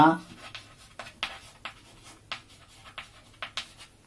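Chalk writing on a blackboard: a scatter of short, sharp taps and scrapes at irregular intervals as letters are formed.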